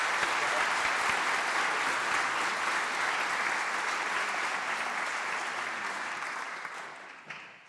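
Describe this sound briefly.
Audience applauding.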